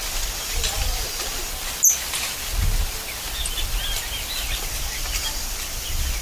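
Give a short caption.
Outdoor rural ambience with faint, scattered bird chirps.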